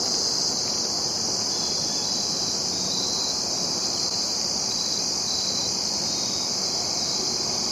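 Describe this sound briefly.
Steady chorus of crickets, a continuous high-pitched chirring.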